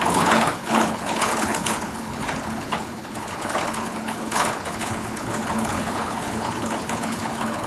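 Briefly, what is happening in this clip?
Heavy storm rain heard from inside through a window: a steady wash of rain with scattered sharp ticks of drops striking the glass.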